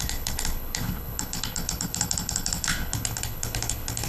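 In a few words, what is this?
computer mouse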